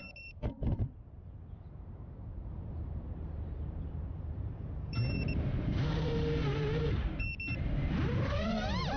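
FPV quadcopter's electric motors stop with a few short high beeps about a third of half a second in, leaving a low hiss. About four and a half seconds in they start again, running steadily with more short beeps, then rev up in rising and falling whines near the end.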